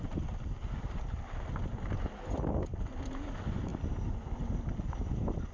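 Wind buffeting a GoPro microphone over the low rumble of a Trek Session 9.9 downhill mountain bike rolling down a rough trail, with scattered knocks from the bike over bumps.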